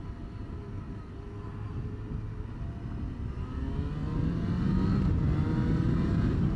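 Motorcycle engine accelerating as the bike is ridden along, its pitch rising and the sound growing louder from about three and a half seconds in, heard from on the bike.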